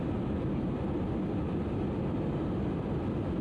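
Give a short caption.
Airbus A320 cabin noise during the descent to land: a steady, deep drone of the jet engines and rushing air heard from a seat over the wing, with no change in level.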